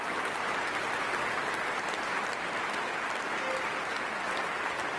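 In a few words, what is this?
applause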